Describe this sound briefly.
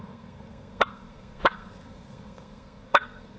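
Wild turkey hen clucking: five short, sharp clucks at uneven spacing, the loud cutting of an excited hen.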